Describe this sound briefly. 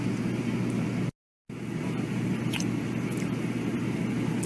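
Steady low rumble of road noise inside a moving car, with a few faint clicks.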